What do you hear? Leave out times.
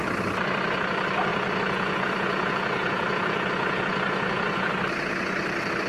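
Engines of a fire engine and other emergency vehicles running steadily, a heavy truck idling. The sound changes abruptly several times.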